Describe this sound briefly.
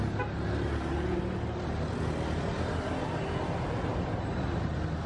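Road traffic: vehicle engines running close by in a steady rumble.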